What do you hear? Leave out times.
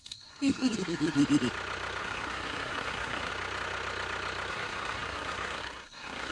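A small engine or motor running steadily.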